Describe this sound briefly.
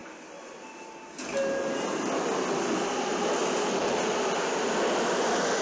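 Running noise of a Seibu 6000-series train on an underground line.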